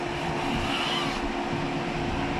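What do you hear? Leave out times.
E.402B electric locomotive hauling a train past at a distance: a steady rumble with a steady hum.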